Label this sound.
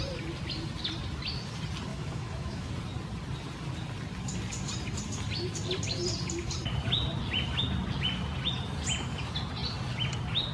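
bird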